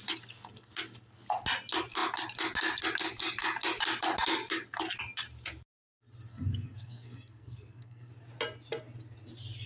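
Egg and chopped bell pepper being whisked by hand in a stainless steel bowl: rapid clinking strokes of the utensil against the bowl, stopping abruptly about five and a half seconds in. After that only a faint low hum with a few light taps.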